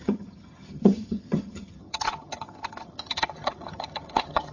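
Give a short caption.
Small metal parts of Briggs & Stratton carburetors and fuel tanks being handled in a workshop: a run of clinks, clicks and knocks.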